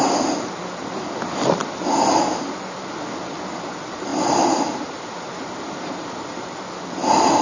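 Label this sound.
breathing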